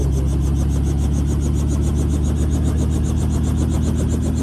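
Small two-bladed helicopter running on the ground with its main rotor turning: a steady engine hum under a rapid, even blade chop of about ten beats a second.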